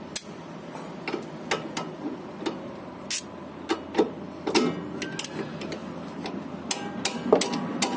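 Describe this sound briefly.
Socket ratchet on a 14 mm socket clicking as the upper nut of a car's stabilizer link is worked loose.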